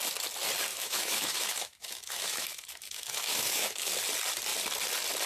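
Small clear plastic bag crinkling and rustling as it is handled and worked open, with a brief pause about one and a half seconds in.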